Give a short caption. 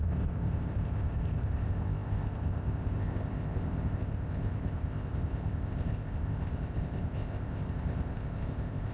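Steady road noise heard inside a moving car: a continuous low rumble of tyres and engine that stays even throughout.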